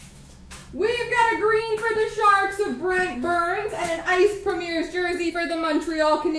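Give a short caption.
Plastic shrink-wrap and card packs crinkling and tearing as a hockey card box is unwrapped and opened by hand, a run of sharp crackles.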